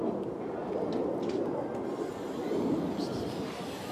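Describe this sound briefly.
Steady low rumble of outdoor street ambience, with a few faint clicks.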